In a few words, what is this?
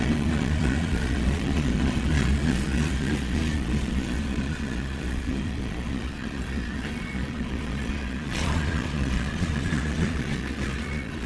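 train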